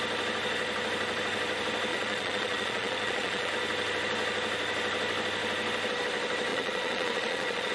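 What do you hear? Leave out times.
Old metal lathe running steadily with a constant whine, turning the register rebate on the outside edge of a steel chuck backing plate.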